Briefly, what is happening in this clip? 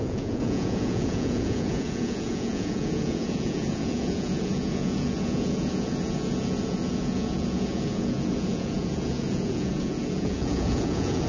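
Tiger King TK-2000 forced-air heater running: a loud, steady rush of fan and burner.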